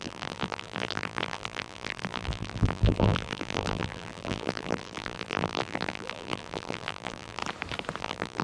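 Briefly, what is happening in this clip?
Snow being brushed and knocked off a snow-covered pickup truck: an irregular crackling patter of falling and scraped snow, with footsteps crunching in deep snow.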